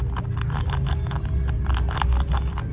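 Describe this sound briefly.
Foil seasoning sachet crinkling as it is shaken over a paper cup of instant noodles, its powder spilling onto the dry noodles: a rapid string of small crackles that grows denser.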